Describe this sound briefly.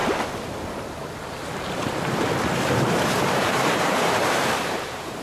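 Sea waves and wind.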